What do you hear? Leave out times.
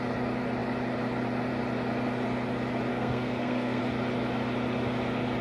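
Steady low electrical or mechanical hum over a faint hiss.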